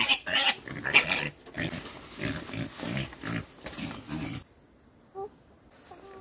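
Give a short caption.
Small black pig squealing loudly and shrilly while held up by its hind legs and pushed into a wire-mesh cage.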